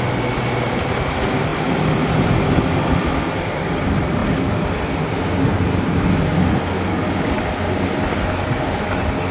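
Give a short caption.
Motorboat running at speed: a steady engine drone over the rush of the churning wake and spray.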